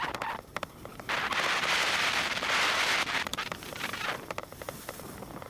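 Skis scraping and hissing over groomed, packed snow during turns, the hiss swelling loudest from about a second in to past halfway and then easing, with scattered sharp clicks.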